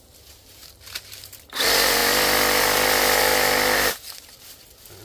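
Cordless brushless compact reciprocating saw with a 9-inch pruning blade running at a steady speed in one burst of about two seconds, cutting through small brush near the ground. It starts about one and a half seconds in and stops abruptly, with faint rustling in the brush before and after.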